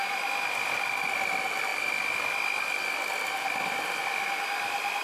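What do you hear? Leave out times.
Electric hand mixer running steadily, its twin beaters whisking eggs and sugar in a glass bowl to whiten the mixture; a constant high whine from the motor.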